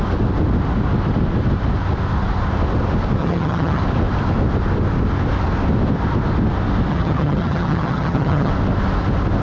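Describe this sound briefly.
Benelli TRK502X's parallel-twin engine running at a steady cruise of about 65 mph, with wind rushing over the microphone and tyre noise. The engine note holds even throughout.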